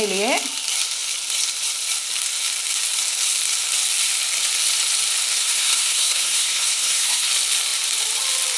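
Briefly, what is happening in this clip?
Chopped onions, curry leaves and ginger-garlic paste sizzling steadily in oil in a non-stick wok, stirred and scraped with a wooden spatula. They are being sautéed until the raw smell of the ginger-garlic paste goes.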